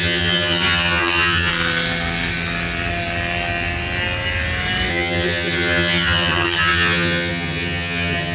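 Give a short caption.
PA .65 two-stroke glow engine of a control-line Tempest 2 stunt plane running at steady flying speed as the model circles. Its note swells and rises in pitch as the plane comes round.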